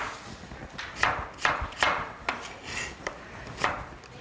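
Chef's knife dicing potato into small cubes: about eight separate chops, unevenly spaced, each blade stroke knocking down through the potato.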